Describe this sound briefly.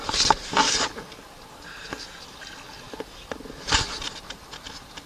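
Short splashes and sloshing of water as a bottlenose dolphin moves at the surface close by: a few brief bursts.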